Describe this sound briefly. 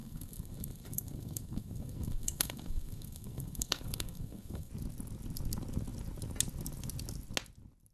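Wood fire of logs and pine cones burning in a fireplace.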